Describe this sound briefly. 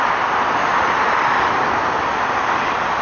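Jet noise from a JetBlue Airbus A320-200's IAE V2500 turbofans at climb power just after takeoff: a steady rumble with engine whine tones that slowly fall in pitch as the plane passes.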